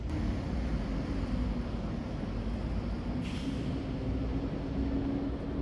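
City road traffic: a heavy vehicle's engine running with a steady low drone that rises slightly in pitch, and a short hiss about three and a half seconds in.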